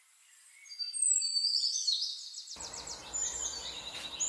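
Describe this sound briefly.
Outdoor birdsong.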